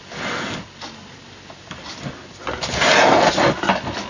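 Handling noise from a laptop being turned over in the hands: plastic and aluminium casing rubbing and sliding against skin and a work mat. There is a soft rustle near the start and a longer, louder scuffing in the second half, with a few light taps.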